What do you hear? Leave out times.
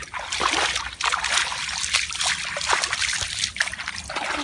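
Bare feet splashing and sloshing irregularly as they wade through shallow muddy water.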